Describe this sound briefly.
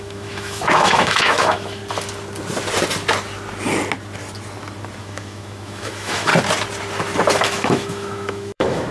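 Pages of a large old paper ledger being turned and the heavy book handled: irregular bursts of paper rustling and soft knocks over a steady low hum.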